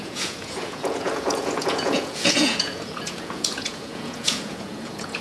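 Chopsticks stirring and tapping in ceramic bowls of noodle soup while people eat: scattered light clinks and knocks.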